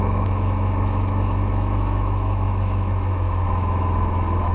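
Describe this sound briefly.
Motorcycle running steadily at road speed on a climbing mountain road, its engine note drifting slightly up and down in pitch.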